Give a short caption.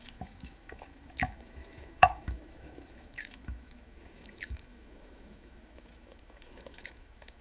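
A person chewing food eaten by hand.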